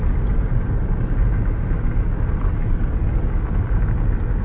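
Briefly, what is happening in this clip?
Steady low rumble of a moving vehicle.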